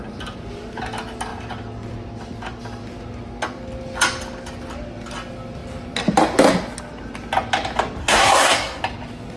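Hand tools clinking and knocking on a small engine's linkage, then a yellow cordless power driver running in short bursts near the end, unfastening the throttle linkage hardware.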